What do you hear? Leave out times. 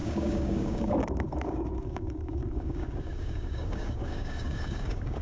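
Strong wind buffeting the microphone over water rushing past the hull of a racing yacht under sail.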